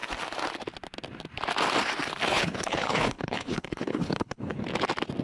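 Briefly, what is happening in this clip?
Grass brushing and scraping against a kite-borne camcorder's housing as it skims and drags through the grass, picked up close by the camera's own microphone as irregular crackling and rustling in uneven surges.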